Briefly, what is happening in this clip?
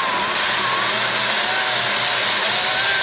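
Ryobi 40V brushless battery chainsaw cutting through stacked 4x4 lumber, heard faintly. The electric motor's whine wavers up and down as the chain loads in the wood.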